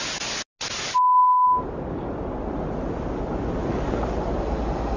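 TV static hiss that cuts out twice, then a short steady test-tone beep like the one played with colour bars, followed by a low rushing whoosh that slowly builds.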